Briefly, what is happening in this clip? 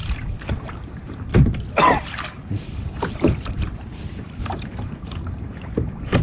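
Small waves slapping and splashing against a kayak's plastic hull, a dozen or so irregular slaps over a steady low rumble, with a few brief hissing splashes.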